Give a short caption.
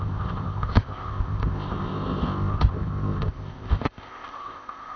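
Commencal Meta HT hardtail mountain bike rolling fast down a gravel track: wind buffeting the microphone, tyres running over loose gravel with a steady hum, and the bike clicking and rattling over bumps.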